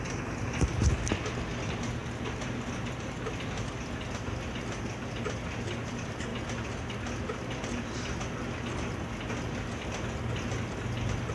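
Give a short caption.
A shelf of many clocks ticking at once, out of step with each other, making an irregular patter of faint ticks.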